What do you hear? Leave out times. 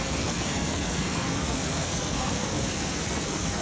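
Waterfalls and a rocky mountain stream's rapids rushing in a steady, even wash of water noise.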